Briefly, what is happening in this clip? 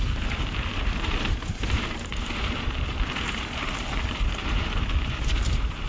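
Mountain bike riding a wet trail, heard on the rider's camera: wind buffets the microphone in a steady low rumble over a constant crackle of many small clicks from the tyres on wet ground and the bike rattling.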